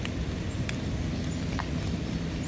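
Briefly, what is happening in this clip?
Steady low outdoor background noise with sparse, irregular faint ticks of falling water drops.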